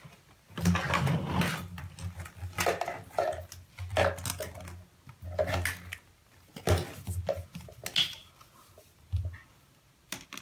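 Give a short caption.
Plastic parts of a Zelmer Wodnik washing vacuum cleaner being handled with the motor off: irregular clicks, knocks and rubbing as the detergent bottle is taken off its socket, a cap is fitted, the lid is worked and the hose end is picked up.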